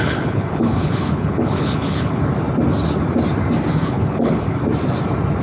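Dry-erase marker writing on a whiteboard, faint, in a series of short strokes as a diagram is drawn.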